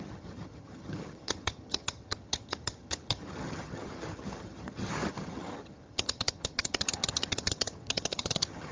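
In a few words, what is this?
pen click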